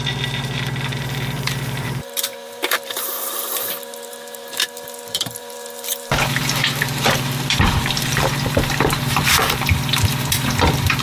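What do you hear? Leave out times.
Home cooking sounds: cookware and utensils clinking and knocking in short, irregular clatters.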